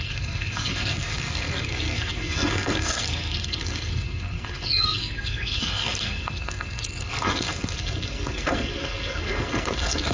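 Traxxas TRX4 K10 scale RC crawler working over broken concrete: scattered light clicks and knocks of its tyres and chassis on the rubble, with one sharp knock about eight and a half seconds in, over a low steady hum.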